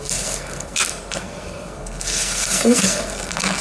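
Coarse orchid potting mix of bark chips and moss being scooped by hand and filled into a small plastic pot: dry rustling and crackling, with a couple of sharp clicks about a second in and a denser rustle in the second half.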